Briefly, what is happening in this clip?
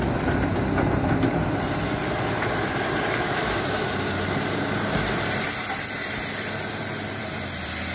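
LOVOL FL936H wheel loader's Weichai diesel engine running under work.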